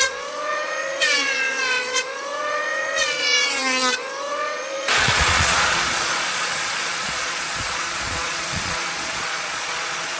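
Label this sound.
electric planer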